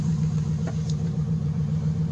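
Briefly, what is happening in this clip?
Dodge Ram 1500's 5.7-litre Hemi V8 idling steadily.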